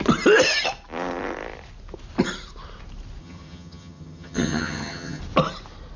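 A person coughing in several separate bursts, with breathy sounds between them.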